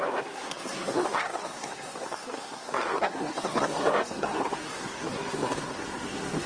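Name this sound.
wind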